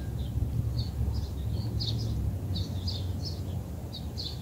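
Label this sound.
bird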